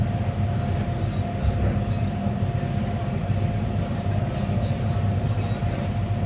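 Steady low machine rumble with a constant whine above it.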